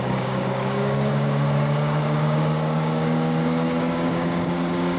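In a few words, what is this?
outboard motor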